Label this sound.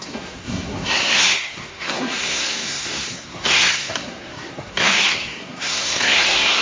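hiss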